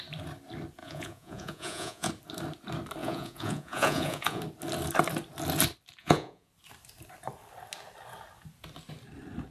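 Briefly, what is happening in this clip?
Uncapping knife and uncapping fork scraping and tearing the wax cappings off a frame of honeycomb: runs of short, rough scraping strokes.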